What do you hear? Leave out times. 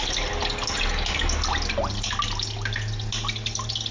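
Water from a tap dripping and trickling into a sink, with many small sharp ticks scattered throughout.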